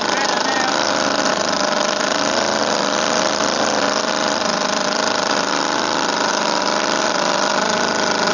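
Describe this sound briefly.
Miniature hand-built Schillings V8 engine in a model drag car running steadily.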